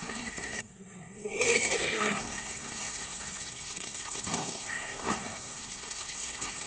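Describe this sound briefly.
Homemade submersible water pump driven by a 555 DC motor running in a tub, its jet gushing and splashing steadily into the water.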